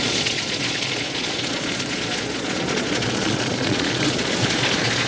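Chopped ginger and garlic frying in hot mustard oil in a kadhai: a steady crackling sizzle as the tempering cooks.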